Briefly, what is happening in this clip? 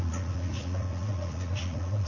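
Hands working bread dough and dipping it in a plate of breadcrumbs: scattered light taps, clicks and scratchy rustles of the plate, crumbs and dough.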